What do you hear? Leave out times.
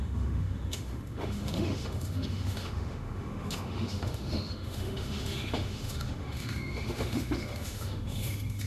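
Close-up chewing and mouth sounds of a person eating rice by hand, with small clicks of fingers mixing food on a steel plate.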